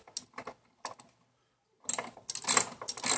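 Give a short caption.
Socket ratchet wrench clicking in quick bursts of strokes as it tightens the disc-brake caliper mount bolts.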